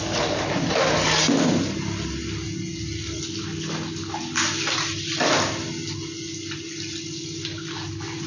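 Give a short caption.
Tap water running into a stainless-steel sink while dishes are hand-washed, with pots, plates and utensils clattering as they are rinsed and set down.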